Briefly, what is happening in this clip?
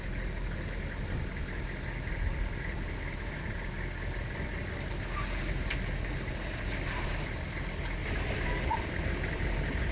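Humvee engine running at crawling speed over rock, heard from outside the vehicle.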